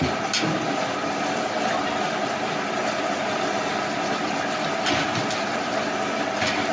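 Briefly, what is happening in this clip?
A machine running steadily with a constant hum.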